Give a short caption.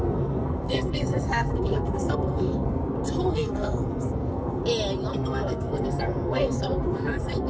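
A woman talking inside a moving car, over the car's steady road noise.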